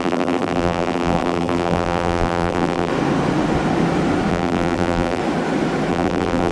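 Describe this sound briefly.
Steady rushing noise of hurricane wind and moving water.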